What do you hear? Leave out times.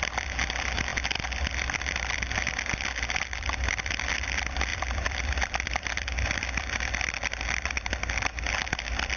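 A car driving on a wet road in heavy rain: a steady low rumble of engine and road noise under an even hiss of wet tyres and rain.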